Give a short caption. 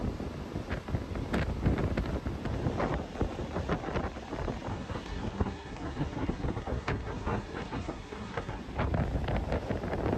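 Class 810 two-axle railbus running along the line, heard from on board: wind buffeting the microphone over the rumble of the ride, with many short clicks and knocks from the wheels on the track.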